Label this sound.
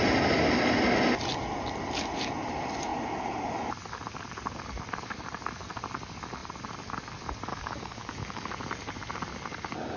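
gas stove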